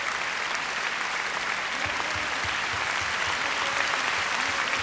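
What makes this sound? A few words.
applause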